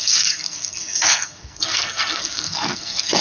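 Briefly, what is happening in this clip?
Clear plastic packaging wrap and bags crinkling and rustling as they are handled.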